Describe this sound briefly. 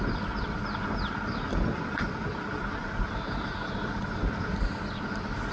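A steady low mechanical hum and rumble, like an engine running nearby.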